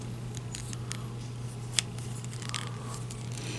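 Plastic parts of a small Transformers action figure clicking and rubbing as it is handled and folded into jet mode: a few short sharp clicks, the loudest about one and a half seconds in, over a faint steady low hum.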